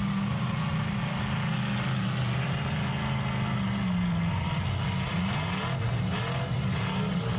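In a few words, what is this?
car engines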